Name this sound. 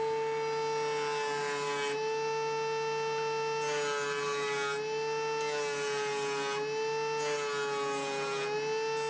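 table saw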